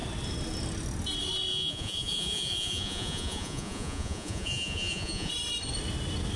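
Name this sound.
traffic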